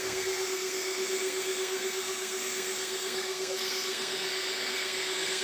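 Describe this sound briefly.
Upholstery extraction machine's vacuum motor running steadily, sucking through the hand upholstery tool and hose as it is drawn across fabric; a steady whine over a rush of air that sags slightly in pitch a few times.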